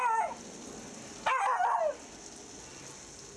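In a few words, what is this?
dog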